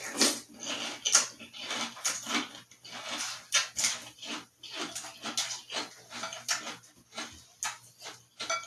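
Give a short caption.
Close-up chewing of crunchy Apple Pie Toast Crunch cereal in milk: a rapid, irregular series of crisp crunches and wet mouth sounds, with a spoon working in a glass bowl.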